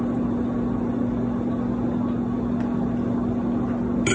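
Steady low room hum with a single constant pitch running underneath, and a brief click near the end.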